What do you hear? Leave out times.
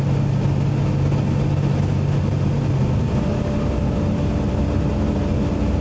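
Volvo B7TL bus's Volvo D7C six-cylinder diesel engine running under way, heard inside the passenger saloon over road noise. It is loud and steady, and the engine note changes pitch a couple of times.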